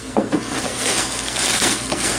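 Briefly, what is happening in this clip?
Rustling and crackling from things being handled in the hands, with a few soft knocks.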